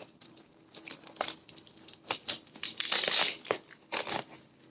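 Foam packing wrap crinkling and rustling as it is pulled off a potted plant, in irregular bursts, loudest around the middle.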